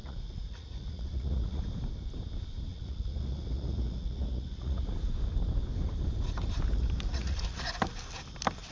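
Wind rumbling and buffeting on the microphone, uneven and strongest in the low range, with a few sharp clicks near the end.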